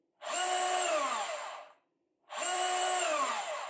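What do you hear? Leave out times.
DeWalt DCS374 cordless deep-cut bandsaw run at full speed in short trigger pulls.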